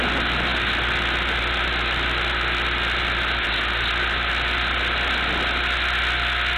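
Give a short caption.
Electric RC helicopter (Multiplex Funcopter) motor and rotor running steadily right beside the onboard camera's microphone, a loud constant drone with a steady hum and hiss.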